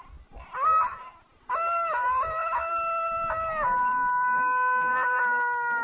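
Silkie rooster crowing: a short note about a second in, then one long crow in several steps, its last note held for over three seconds and slowly falling in pitch.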